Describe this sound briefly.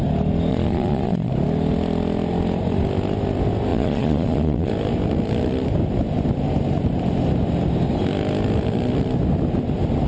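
Dirt bike engine under load on a trail ride, its pitch rising and dropping repeatedly as the rider revs through the gears and backs off.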